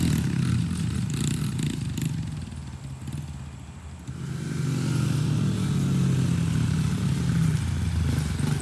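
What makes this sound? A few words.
dirt bike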